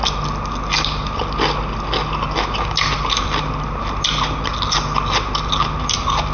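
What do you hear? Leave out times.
Close-miked biting and chewing of crispy deep-fried pork knuckle, the crunchy skin crackling in many small crunches.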